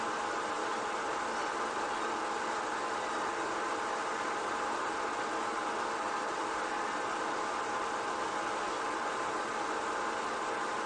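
A steady mechanical hum with hiss that holds at one level throughout.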